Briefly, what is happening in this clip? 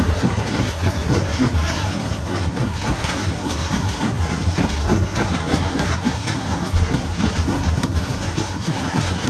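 A belt-driven jaw stone crusher running, with a steady mechanical rumble and irregular clattering and cracking as rock is crushed between its jaws.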